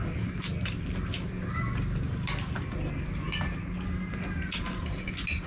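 Spoons and forks clinking and scraping on plates during a meal, in scattered sharp clinks. A steady low hum runs underneath.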